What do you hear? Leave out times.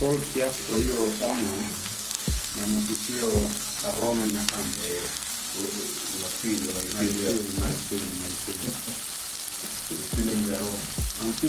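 Sliced red onions sizzling steadily as they fry in oil in a pan.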